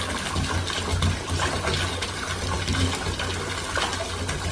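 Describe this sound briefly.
Bath mixer tap running, with a stream of water pouring into a partly filled bathtub.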